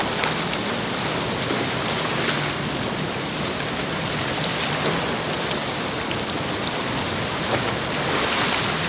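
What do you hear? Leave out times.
Surf and choppy waves rushing, with wind buffeting the microphone and the low drone of a motorboat's engine running through the chop.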